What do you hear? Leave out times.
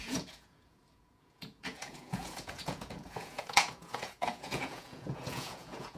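Large cardboard TV box being opened by hand.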